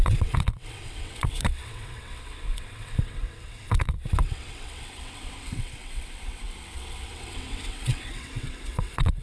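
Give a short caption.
Handling noise from a camera being carried over rocky ground: irregular knocks, bumps and clicks with wind buffeting the microphone. A 4WD's engine runs underneath.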